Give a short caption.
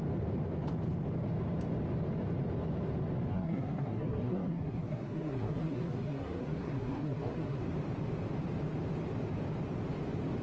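Steady low cabin drone of a Boeing 777-300ER in cruise flight: the constant rumble of engines and airflow heard inside the passenger cabin.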